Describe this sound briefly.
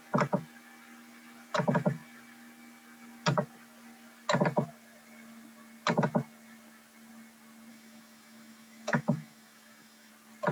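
Short clicks and knocks from working at a computer, as a file is opened.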